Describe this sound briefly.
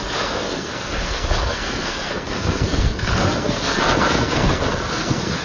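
Edges scraping and carving through choppy snow on a steep run, with wind rushing over the microphone.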